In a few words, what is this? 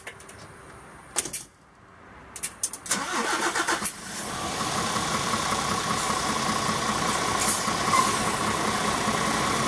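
truck engine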